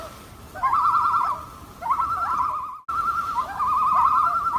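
A bird calling over and over in wavering, quavering phrases of about a second each. Each phrase opens with a short rising note.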